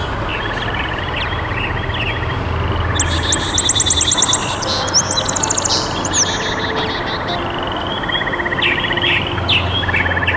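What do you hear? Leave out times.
Wild songbirds singing and chirping.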